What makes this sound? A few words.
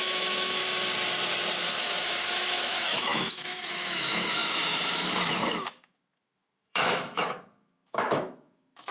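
power drill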